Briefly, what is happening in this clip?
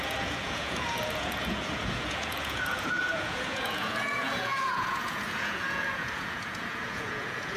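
Indistinct background chatter of several people talking, over a steady low hum.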